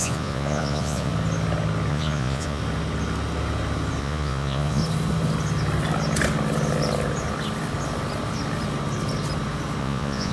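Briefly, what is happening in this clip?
Outdoor ambience: a steady low mechanical hum that swells and fades a few times, with scattered short high chirps over it.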